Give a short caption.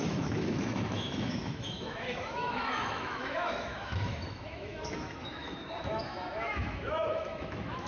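A basketball being dribbled and bounced on a hardwood gym floor during a game, with players' and spectators' shouts and calls echoing in the large gym.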